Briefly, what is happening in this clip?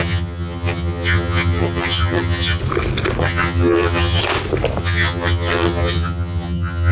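Close-miked eating of fried chicken: crispy coating crunching under the teeth, with biting and chewing in a dense run of small crackles and clicks.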